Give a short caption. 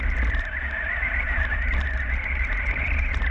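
Onboard sound of a Losi XXX-SCT radio-controlled short course truck driving over snow and slush. A motor and gear whine wavers up and down with the throttle over a heavy low rumble and many small knocks from the tyres and chassis.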